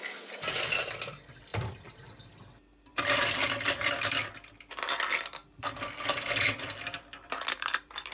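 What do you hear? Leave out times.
Live clams being rinsed in a stainless-steel pot at a kitchen sink. First the soaking water is poured off, with shells clinking against the steel.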